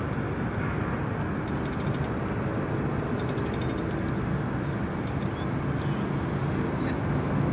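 Steady low mechanical rumble with outdoor background noise.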